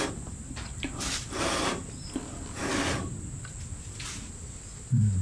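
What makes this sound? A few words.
blowing breath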